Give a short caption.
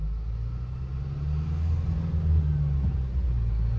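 Medium-duty tanker truck engine running, its pitch rising and falling as the truck pulls away and drives.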